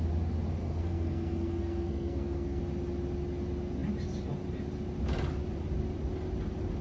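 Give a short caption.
Low rumble of a moving road vehicle heard from inside the cabin.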